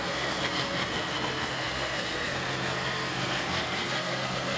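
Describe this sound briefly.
Ford TW-15 tractor's diesel engine running hard under heavy load while pulling a 7,500 kg sled, a loud, steady drone that holds its pitch.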